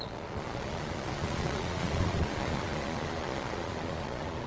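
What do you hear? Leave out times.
Steady wind noise on the microphone over the low running of heavy prime-mover trucks slowly hauling an oversize load.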